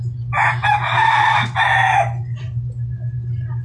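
A rooster crowing once, a call of about a second and a half with a short break near its end, over a steady low hum.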